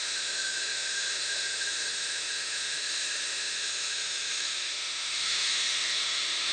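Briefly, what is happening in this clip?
Original Kohler ballcock fill valve refilling a 1988 Kohler Highline toilet tank after a flush.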